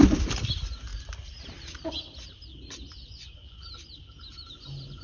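A young pigeon flaps its wings briefly at the start as it is let go, then faint, rapid high cheeping of chicks, several short falling peeps a second.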